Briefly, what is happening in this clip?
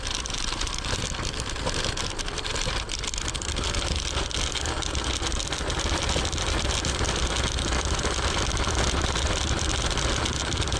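Steady ride noise from a Segway Ninebot ES4 electric scooter in motion: a low wind rumble on the microphone with tyre and road noise, over the engine sound of street traffic.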